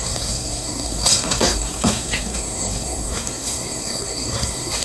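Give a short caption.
Insects, likely crickets or cicadas, chirring steadily in two high pitches.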